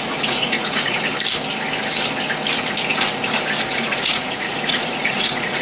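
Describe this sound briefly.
Kitchen sink tap running with water splashing during fish cleaning.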